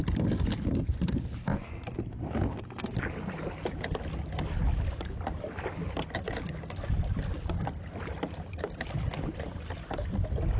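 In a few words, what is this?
kayak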